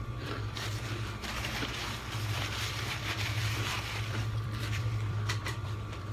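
Close-miked chewing of a last bite of tuna sandwich, with the rustle of a paper napkin and paper plate being handled, strongest in the middle. A steady low hum runs underneath.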